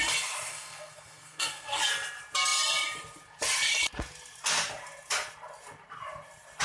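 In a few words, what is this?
spatula on wok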